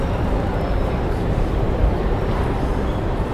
St Vincent de Paul, Paris, France - Late trains
Announcement of late trains, because of complicate weather conditions. You can hear the enormous schedule panel, which sadly had been destroyed and replaced with anonymous and disgracious small TV.
5 January 2015, ~10:00